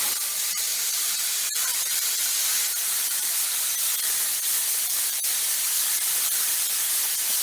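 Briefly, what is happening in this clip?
Hypertherm plasma cutter making a high-amperage drag cut through steel plate.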